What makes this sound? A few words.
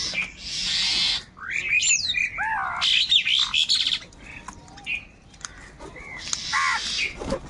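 crow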